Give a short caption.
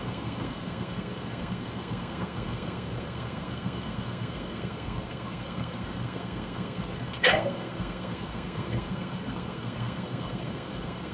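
Diesel semi-truck engine idling steadily, heard from inside the cab.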